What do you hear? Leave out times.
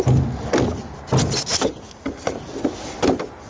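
Hand snips cutting through the plastic webs of an expanded-polystyrene ICF block: a series of sharp, irregular snaps and clicks.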